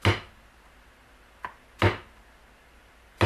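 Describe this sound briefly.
Mallet striking a leather beveling tool into tooling leather.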